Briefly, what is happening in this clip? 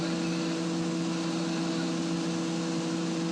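Atlas Copco rotary screw air compressor running loaded: a steady hum with several constant tones, as it builds outlet pressure back up toward 8 bar.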